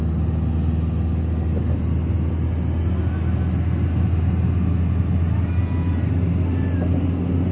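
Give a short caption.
Engine drone and road noise heard inside the cab of a Hyundai light truck cruising at highway speed.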